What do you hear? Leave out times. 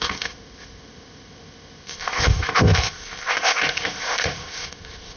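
Clear plastic sleeves crinkling and clicking as they are handled, and small round paper stickers peeled from their sheet and pressed onto the plastic, in scattered clusters of light rustles.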